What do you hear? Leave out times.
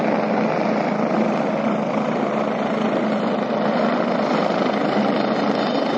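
Helicopter running at a mountain helipad: a steady, unbroken rotor-and-engine noise with a few low steady tones, holding the same loudness throughout.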